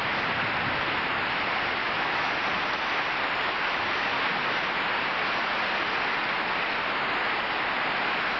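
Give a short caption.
Large audience applauding steadily, an even wash of clapping that holds without a break.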